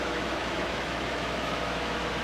Torvet, Arendal, Norway - Water from fountain, deliveries being unloaded and children playing on the playground.
Recorded with Tascam DR-40 out of a 3rd floor office building pointing down to the square where you can hear children playing while water dances from the fountain | Andrew Smith
Agder, Norge